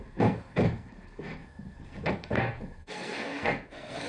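Plywood panels knocking and clattering against each other as a side panel is fitted onto a plywood cabinet, with several sharp knocks. From about three seconds in, a steady run of a cordless drill driving a screw into the plywood.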